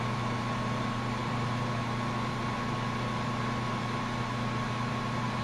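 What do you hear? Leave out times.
Steady hiss of a lampworking bench torch flame heating glass rods, over a constant hum.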